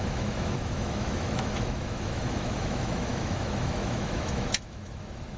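Steady cockpit noise of a Boeing 737-800 on final approach: airflow and engine noise. A sharp click comes about four and a half seconds in, after which the hiss is quieter.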